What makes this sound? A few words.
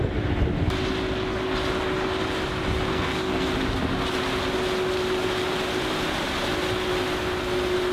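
outboard motor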